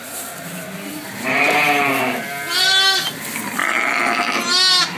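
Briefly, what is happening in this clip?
Sheep bleating again and again, about six wavering calls, some deep and some higher-pitched.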